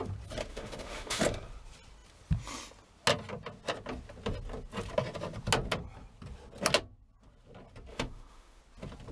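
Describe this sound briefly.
Plastic cover being pried and wrenched off the latch motor inside a 2004 Toyota 4Runner's liftgate: irregular knocks, clicks and scraping of plastic against sheet metal.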